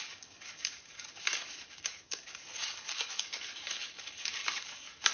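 Construction paper rustling and crinkling as it is handled and wrapped around a wooden stick, in short uneven rustles with a few sharper crackles.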